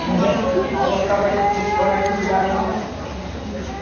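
Indistinct background voices with some drawn-out tones, none of the words clear.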